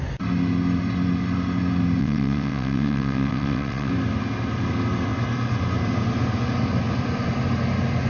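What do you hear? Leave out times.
Heavy tractor diesel engines and a trailed forage harvester at work, a loud steady hum with strong low tones.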